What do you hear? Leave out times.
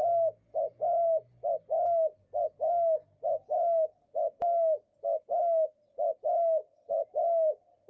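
Spotted dove cooing loudly and repeatedly.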